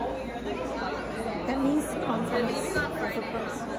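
Indistinct chatter of several voices talking over one another in a busy café, steady throughout.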